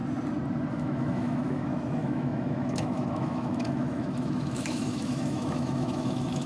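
Traeger pellet grill running with a steady mechanical hum from its fan. Metal tongs click sharply against the grill grate twice, about two and a half and four and a half seconds in, as the ribs are lifted off.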